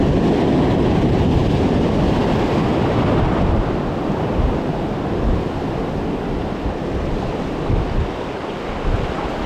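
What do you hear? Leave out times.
Surf washing in over a rocky reef shelf, with wind buffeting the microphone.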